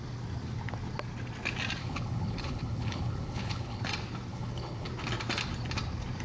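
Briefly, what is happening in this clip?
Kick scooter's small wheels rolling and rattling over asphalt, with scattered sharp clicks.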